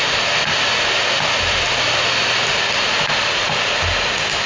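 Computer mouse and keyboard clicks, about eight short, sharp ones at uneven intervals, over a steady background hiss.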